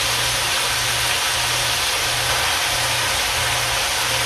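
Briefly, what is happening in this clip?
Steady low sizzle of tofu and vegetables frying in a wok over a low gas flame.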